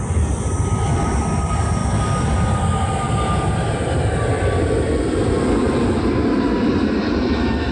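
A passing vehicle: a steady, loud rumble with a faint whine that slowly falls in pitch.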